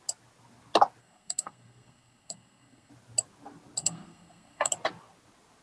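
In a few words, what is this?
computer keyboard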